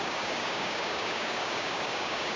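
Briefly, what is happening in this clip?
Mountain river rushing over boulders in a narrow gorge, a loud, steady rush of white water.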